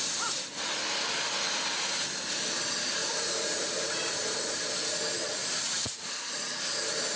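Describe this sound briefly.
Oxy-fuel cutting torch hissing steadily as its flame cuts through the steel axle flange.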